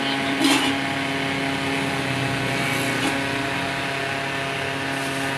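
A motor running steadily with an even, many-toned hum, with one brief clatter less than a second in.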